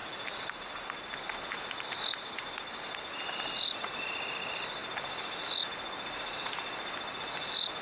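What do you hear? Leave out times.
Night chorus of rainforest insects and frogs: a steady high trill.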